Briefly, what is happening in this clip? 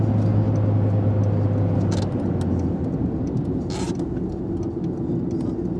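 Car driving at steady road speed, heard from inside the cabin: continuous engine and tyre noise.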